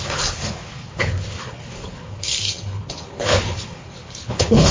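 Cardboard boxes being handled and the packing tape on one slit with a utility knife: irregular scraping and rustling of cardboard, loudest about four and a half seconds in.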